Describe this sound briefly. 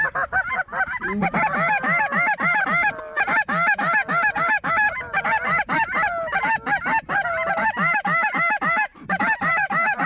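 Snow goose calls: a loud, dense chorus of many overlapping honks.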